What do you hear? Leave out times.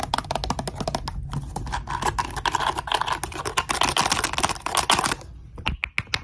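Fast fingernail tapping and scratching on hard plastic bottles. It is a dense, irregular clatter of clicks.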